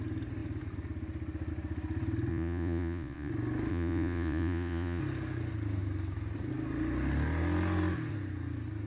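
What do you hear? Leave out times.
2004 Yamaha Kodiak 450 ATV's single-cylinder four-stroke engine running while riding, its pitch rising and falling again and again as the throttle is opened and eased off.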